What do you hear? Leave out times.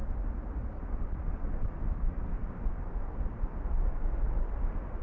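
Twin-engine widebody jet airliner climbing away after takeoff, its engines a steady, loud rumble. Strong gusting wind buffets the microphone over it.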